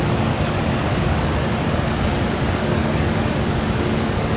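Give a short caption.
Steady rush of river water pouring over rock ledges and low weirs at a waterfall, an even, unbroken noise.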